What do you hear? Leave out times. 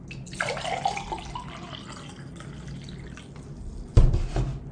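Liquid poured from a plastic gallon jug into a drinking glass.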